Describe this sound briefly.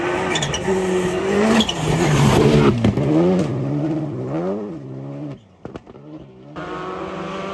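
Rally cars driven flat out on gravel stages, one pass after another: engines revving hard, rising and dropping in pitch through gear changes as each car goes by, with abrupt changes between passes.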